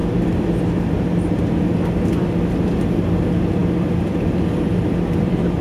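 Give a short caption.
Airbus A320 cabin noise on approach, heard from a seat beside the wing-mounted engine: steady engine drone and rushing airflow with a constant low hum.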